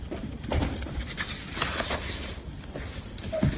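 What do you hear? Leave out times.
Pages of a paperback workbook being turned and handled: soft, quiet paper rustling. A few short, faint high-pitched whines sound in the background.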